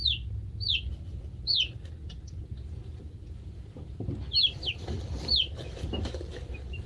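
Two-week-old chicks peeping: short, high chirps that fall in pitch, several in a row with pauses, then fainter peeps. Light rustling of the chicks moving in pine shavings in the second half, and a soft bump right at the end.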